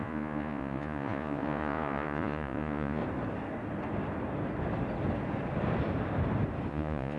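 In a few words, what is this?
diesel locomotive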